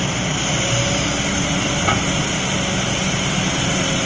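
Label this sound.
excavator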